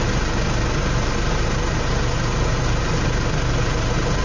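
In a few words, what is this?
diesel engine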